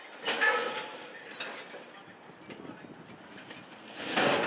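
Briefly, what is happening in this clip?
A train coming past.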